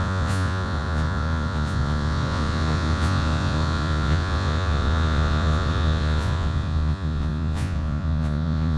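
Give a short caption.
Engine of a GMT400 Chevy K1500 pickup idling steadily, a low, evenly pulsing rumble.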